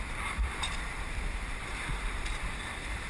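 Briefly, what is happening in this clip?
Wind rushing over the microphone of a camera on a moving bicycle.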